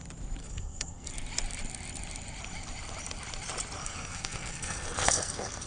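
Fishing reel being cranked and rod and reel being handled while a hooked bass is played on the line: irregular small clicks and rattles, a little louder near the start and about four and a half seconds in, over a low steady rumble.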